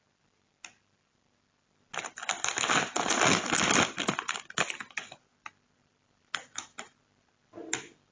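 Handling noise from hands working a charging cable and its small metal magnetic tips: about three seconds of dense crinkly rustling and clicking, then a handful of separate small clicks.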